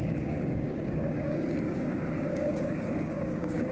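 Unlimited racing hydroplanes running at speed: a steady, heavy engine drone with a faint wavering whine on top.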